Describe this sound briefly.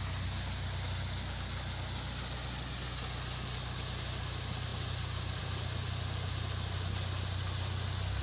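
Narrowboat's diesel engine idling steadily.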